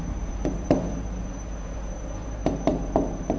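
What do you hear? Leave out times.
Fingertip taps on a touchscreen's on-screen keyboard while typing.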